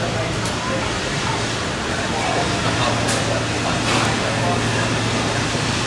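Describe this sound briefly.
Voices of people talking in the background over a steady low hum.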